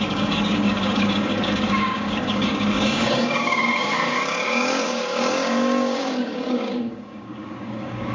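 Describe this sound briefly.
Chrysler 426 Hemi V8 with dual four-barrel carburettors in 1968 muscle cars.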